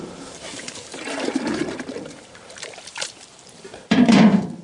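Hot water in a large steaming pan over a wood fire, sloshing and trickling as the lid is lifted off, with one louder thump a little after four seconds in.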